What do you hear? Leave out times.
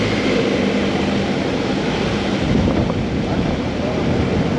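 Wind buffeting the microphone over the steady tyre and road noise of a car driving slowly.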